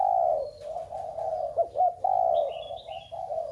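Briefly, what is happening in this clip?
Spotted dove cooing, one coo phrase after another with short gaps between them.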